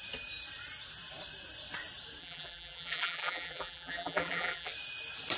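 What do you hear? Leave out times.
Steady high-pitched insect chorus droning continuously.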